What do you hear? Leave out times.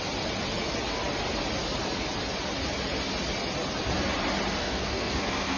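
Steady, even background noise of power-plant machinery.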